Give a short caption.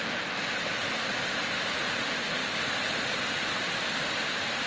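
White water of the Sol Duc River rushing over rocks and pouring down the falls: a steady, hissing rush of water.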